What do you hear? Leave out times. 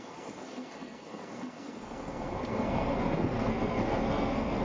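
A train running on rails: a loud, steady rumble with a constant held tone.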